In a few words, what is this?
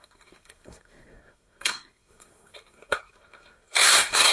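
power driver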